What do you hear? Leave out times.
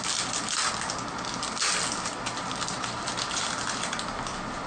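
Trading card pack wrappers crinkling and tearing as packs are opened and handled, heard as scattered faint, short crackles.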